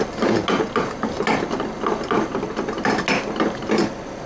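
A metal spoon stirring melting chocolate in a stainless-steel bowl over a saucepan of water (a bain-marie), giving irregular clinks against the bowl, about two to three a second. The clinking stops shortly before the end.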